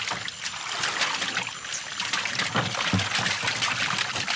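Water splashing and sloshing around a small boat, with many irregular short splashes.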